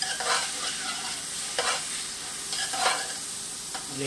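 A spoon stirring and scraping chopped tomatoes and onions frying in a pressure cooker, over a steady sizzle, with three scraping strokes about a second apart.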